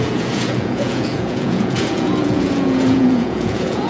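Steady, loud shop background noise inside a doughnut shop: an even rumble with faint clatter and indistinct tones, and no clear voices.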